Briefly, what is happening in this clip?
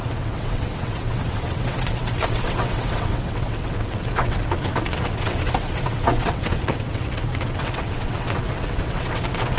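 Light rain falling on a 2001 Pontiac Grand Prix, heard from inside the car.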